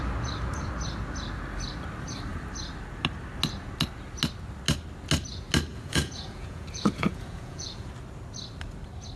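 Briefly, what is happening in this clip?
Small hatchet chopping wood.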